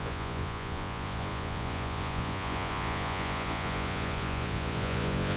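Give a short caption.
Ocean surf washing in steadily.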